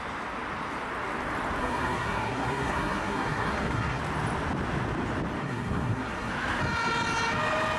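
Busy city street traffic, a steady rumble of passing cars and vans. Near the end, a fire service vehicle's two-tone siren (Martinshorn) starts, alternating between two pitches.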